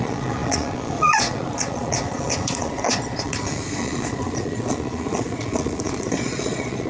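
Two-week-old English Springer Spaniel puppies squeaking: a short squeak with a break in pitch about a second in, then a falling squeal a couple of seconds later. Soft scattered clicks in between.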